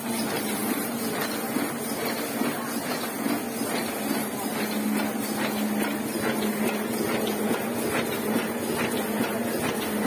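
Heidelberg KORS single-colour sheet-fed offset press running: a steady mechanical running noise full of small ticks over a constant hum.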